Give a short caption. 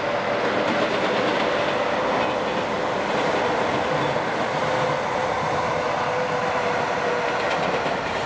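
Freight train passing at speed.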